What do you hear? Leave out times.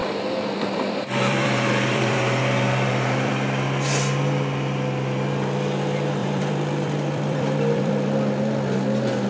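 Heavy diesel engines of logging trucks and a log-loading excavator running steadily.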